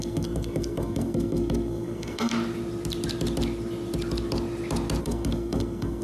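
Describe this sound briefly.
A bundle of cotton swabs dabbed repeatedly onto paper laid on a wooden table: quick, irregular soft taps.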